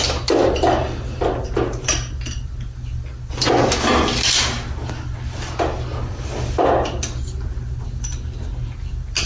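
Small plastic clicks and rattles of wiring-harness connectors being handled and pushed onto the LS V8's plugs, a few sharper snaps scattered through, over a faint steady low hum.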